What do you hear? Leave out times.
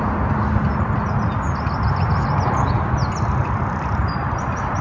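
A horse's hooves are faintly heard as it moves over a sand arena surface, under a steady low outdoor rumble.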